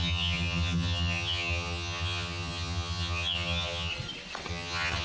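Outdoor ambience with birds chirping in short calls. There is a low rumble near the start, and a few sharp clicks and rustles near the end.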